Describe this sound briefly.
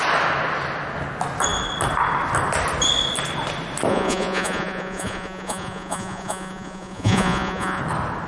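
Celluloid-type table tennis ball struck by rubber bats and bouncing on the table in rallies: short, sharp pings and knocks at irregular intervals, over a background of voices in the hall.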